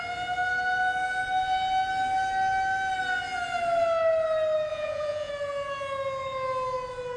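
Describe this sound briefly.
Federal Signal 2001-130 outdoor warning siren sounding the Attack signal, its rotator broken so the horn does not turn. The pitch climbs quickly.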